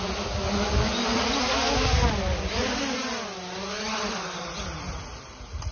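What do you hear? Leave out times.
Hubsan H501S brushless quadcopter's four propellers buzzing as it comes down under return-to-home on low battery. The buzz grows louder as it comes near, wavers in pitch as the motors adjust during the descent.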